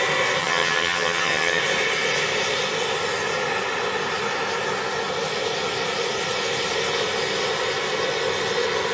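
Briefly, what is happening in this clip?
Jakadofsky Pro model gas turbine of a large RC scale EC-135 helicopter running steadily.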